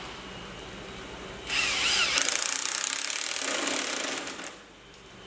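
Power drill driving a large silicon bronze wood screw through a hull plank into the frame. The motor whine wavers up and down for about three seconds, starting about one and a half seconds in, then stops.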